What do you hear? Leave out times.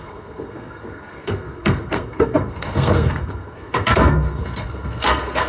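Hand screwdriver working at screws on the gas valve bracket inside a dryer's burner compartment.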